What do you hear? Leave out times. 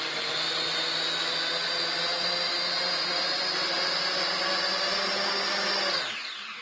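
Syma X5C-1 quadcopter's four motors and propellers spinning at full throttle.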